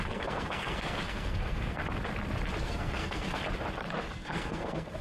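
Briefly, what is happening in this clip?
Mountain bike riding over a rough dirt trail: tyres crackling on dirt and stones, with many short clicks and knocks from the bike.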